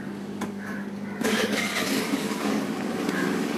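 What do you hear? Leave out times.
Crows cawing several times over a steady electrical hum.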